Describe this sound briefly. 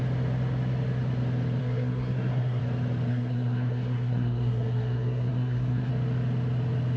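Kenworth semi tractor's straight-piped diesel engine pulling a loaded lowboy trailer at low speed, a steady deep drone.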